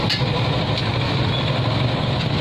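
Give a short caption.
Motorcycle engine of a passenger tricycle running steadily under way, heard from inside its sidecar cab, with road noise.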